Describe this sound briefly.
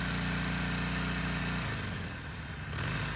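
2009 Harley-Davidson XL1200 Sportster's air-cooled 1200 cc V-twin idling.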